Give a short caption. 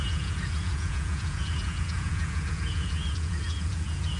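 Outdoor bush ambience.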